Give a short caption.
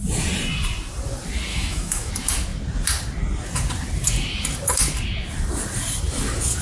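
Capacitor wire leads being pushed through the holes of a printed circuit board and handled on the back, giving faint scattered clicks and ticks with soft rustling as the board is moved on the mat.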